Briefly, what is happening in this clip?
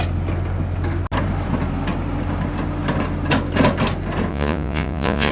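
Cat excavator's diesel engine running steadily.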